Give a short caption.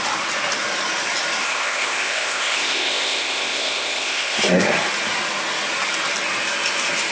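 Dyson Ball vacuum cleaner running steadily with its hose in use. A few short, louder sounds from the dog break in.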